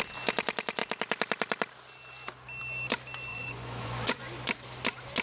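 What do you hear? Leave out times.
Planet Eclipse Geo 3.5 paintball marker, fed by a Dye R2 loader, firing.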